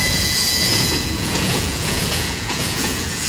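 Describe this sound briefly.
Loaded freight cars rolling past: a steady, loud rumble of steel wheels on rail, with clacking over the rail joints.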